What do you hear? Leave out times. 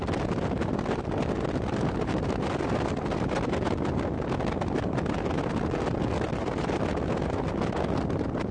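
Steady wind rushing over the microphone of a motorboat running at speed, with the boat's motor and hull on the water under it.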